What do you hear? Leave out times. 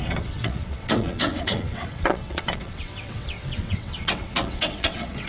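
Hand ratchet clicking in short, irregular runs as the bolt on the truck's lower shock mount is worked loose, with a few sharp metal clinks of tools.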